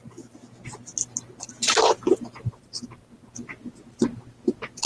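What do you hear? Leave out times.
Scissors cutting paper.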